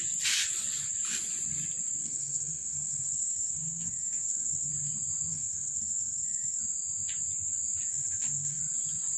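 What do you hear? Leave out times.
Crickets chirring steadily in a high, unbroken tone, with faint light ticks from a cat lapping water out of a plastic tub.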